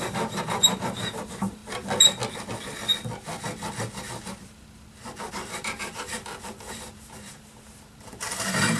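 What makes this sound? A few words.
rag on strings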